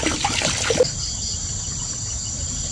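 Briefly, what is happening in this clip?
Crickets chirping in the night: a steady high trill throughout.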